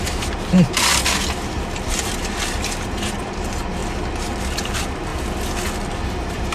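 Steady low rumble inside a car cabin, with a short hummed "mm" and a brief rustle of the foil sandwich bag about half a second in, then faint eating as a fried chicken sandwich is bitten into.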